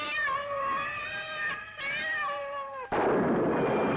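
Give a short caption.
Several wavering, gliding animal yowls, one after another.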